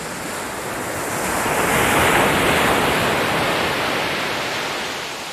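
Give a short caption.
Sea waves breaking and washing over a rocky shore.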